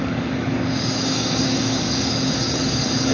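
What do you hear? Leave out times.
Chu-Kuang express passenger train standing at a platform with a steady electrical hum.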